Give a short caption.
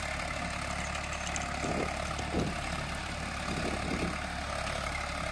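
Eicher 480 tractor's diesel engine running steadily while pulling a rotavator.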